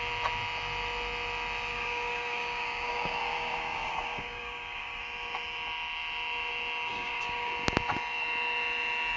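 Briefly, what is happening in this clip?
Seagate ST-4038 MFM hard drive running in an open PC: a steady high whine over the computer's hum.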